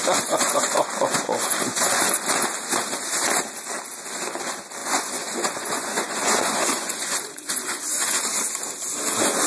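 Foil balloon crinkling and crackling as a small dog bites and paws at it: a dense run of rustles and sharp clicks.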